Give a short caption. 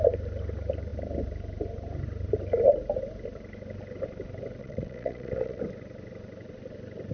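Muffled, rumbling underwater noise from a camera submerged in the sea: water surging and knocking against the housing in irregular swells.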